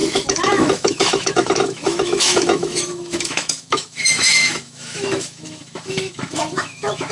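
Metal clinking and tapping as a small DC motor is handled and fitted against a steel motorcycle sprocket. Pitched calls sound in the background, one held for about a second near the middle and a rising one near the end.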